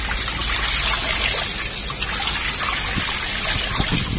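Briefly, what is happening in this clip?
Water poured from a jug over raw chicken hearts in a plastic colander, splashing and draining through while hands rub and turn the meat; the pouring comes in several surges.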